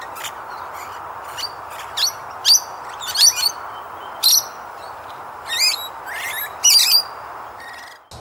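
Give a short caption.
Musk lorikeets giving shrill, sharp chirps, one after another.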